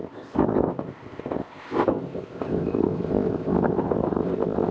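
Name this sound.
wind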